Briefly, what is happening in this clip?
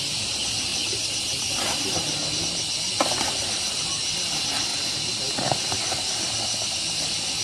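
Steady, high-pitched drone of an insect chorus, with faint scattered rustles and taps beneath it.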